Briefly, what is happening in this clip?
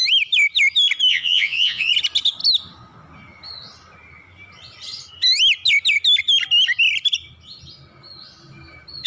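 Oriental magpie-robin singing.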